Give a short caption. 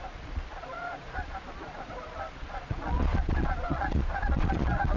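A flock of geese honking, many overlapping calls throughout.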